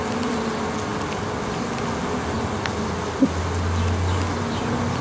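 Honeybees buzzing in a steady hum of wingbeats. About three seconds in comes a short knock, and a lower hum joins after it.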